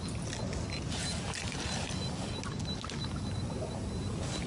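Light clicks and short swishes from a fishing rod and reel as a topwater bass lure is cast and worked, over a steady low rumble of wind on the microphone.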